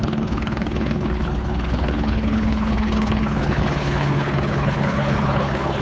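Sheriff's helicopter flying low overhead, its rotor and engine making a steady, continuous noise. The tones drop in pitch partway through as it passes over.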